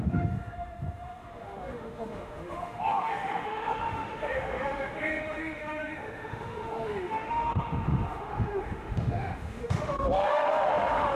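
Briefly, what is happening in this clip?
Footballers shouting and calling to each other on an open pitch, with scattered thuds of the ball being kicked.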